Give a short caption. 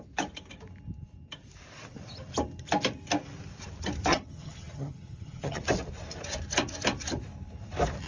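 Hand tools and metal suspension parts clinking and clanking as a control arm is unbolted.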